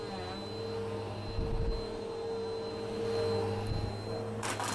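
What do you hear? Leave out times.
Bissell vacuum cleaner running with a steady motor whine as it is pushed back and forth over carpet, sucking up bits of fluff.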